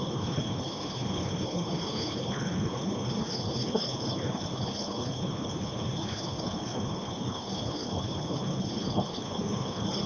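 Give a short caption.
Night-time insect chorus of crickets: several steady high-pitched drones.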